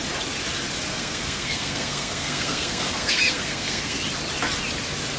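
Assorted aviary birds chirping and calling in short scattered notes over a steady hiss, the loudest a quick pair of high arched calls about three seconds in.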